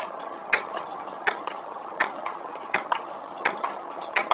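Table-tennis ball clicking through a steady rally, the ball's bounce on the table and the paddle hit coming in quick pairs, about one pair every three-quarters of a second.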